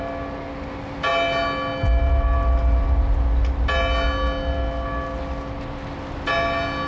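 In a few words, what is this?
church bell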